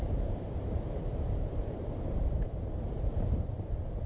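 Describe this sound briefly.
Wind blowing over the microphone.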